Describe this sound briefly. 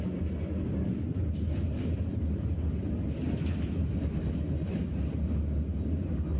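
BKM-60102 tram running along the track: a steady low rumble of steel wheels on the rails.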